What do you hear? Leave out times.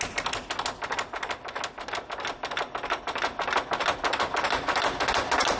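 Chinese drums played with wooden sticks in a fast, light tapping roll, with no deep strokes.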